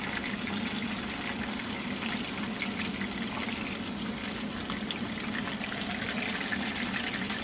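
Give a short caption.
Karaage, starch-coated chicken pieces, shallow-frying in oil in a frying pan: a steady sizzle with fine crackling.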